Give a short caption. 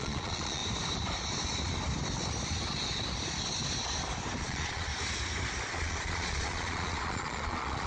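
Freight cars of a Canadian Pacific mixed freight train rolling past at steady speed: a continuous rumble of steel wheels on the rails.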